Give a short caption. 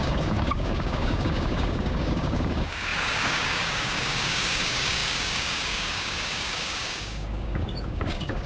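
Car driving over a rough test-track surface, heard as a dense low rumble.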